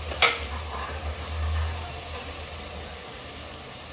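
Masala frying in oil in an open pressure cooker while a metal ladle stirs it: a sharp clink of the ladle against the cooker about half a second in, then a faint sizzle over a steady low hum.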